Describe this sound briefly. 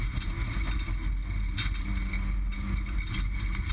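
Dirt-track race car's engine running hard in the stripped cockpit, its note rising and falling with the throttle at a steady high level.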